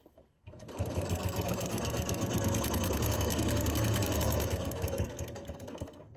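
Singer Quantum Stylist 9960 sewing machine stitching through a quilt at speed, starting about half a second in with a rapid, even run of needle strokes. It slows over the last couple of seconds and stops near the end.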